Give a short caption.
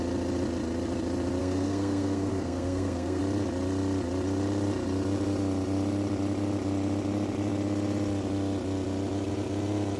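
Howin L6-210 model inline-six engine running steadily, its pitch wavering a little as the speed dips and recovers. It runs, but not perfectly.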